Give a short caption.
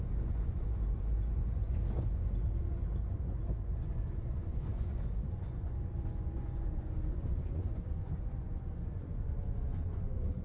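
Scania N230UD double-decker bus heard from inside the lower deck while under way: steady low engine drone and road rumble.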